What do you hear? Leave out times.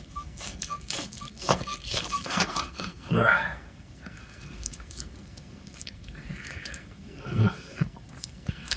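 Carving knife sawing through the crisp crackling of a roast pork joint.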